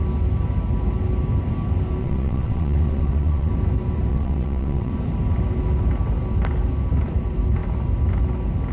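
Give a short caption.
Cabin noise of an Airbus A320-family airliner taxiing: a steady low rumble from the idling jet engines and the rolling undercarriage, with a faint steady hum and a few light knocks.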